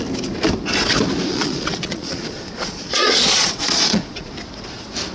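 Cardboard box flaps being pulled open by hand: light knocks and rustling of corrugated cardboard, with a louder, longer scrape about three seconds in that ends in a knock.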